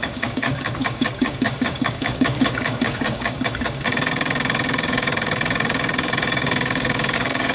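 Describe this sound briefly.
An ASNU injector flow bench firing eight uncapped fuel injectors in a dynamic test.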